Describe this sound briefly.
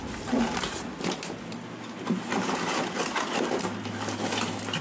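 Cardboard packaging being cut with scissors and pulled apart: crinkling and rustling of cardboard and paper, with scattered sharp snips and clicks.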